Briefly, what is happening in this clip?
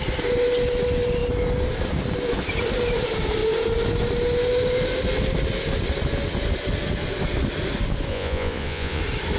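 Electric go-kart motor whining as the kart laps the track.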